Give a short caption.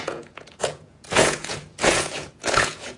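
Thick green slime being squeezed, kneaded and pressed through a wire grid by hand, giving runs of wet crackling and popping, broken by short pauses.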